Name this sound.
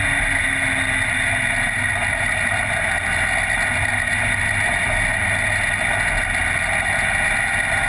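race car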